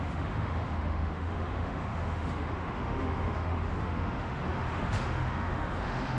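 Steady low rumble of road traffic from a multi-lane expressway below, with a few faint ticks.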